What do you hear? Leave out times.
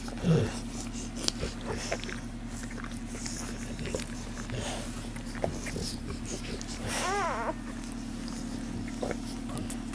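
Newborn Bullmastiff puppies squealing, a few short cries that rise and fall in pitch, over a steady low hum and scattered soft clicks.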